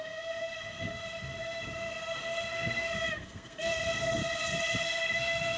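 Steam locomotive's whistle giving two long blasts: the first lasts about three and a half seconds, then after a short break a second runs for about two seconds.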